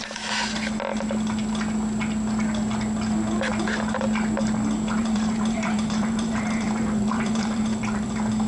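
Shih tzu eating from a stainless steel bowl on a tile floor: scattered crunches and clinks, over a steady low hum.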